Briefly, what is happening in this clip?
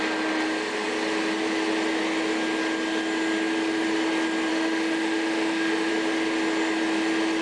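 A 1983 Hoover Compact S3196 vacuum cleaner's 700-watt motor running steadily.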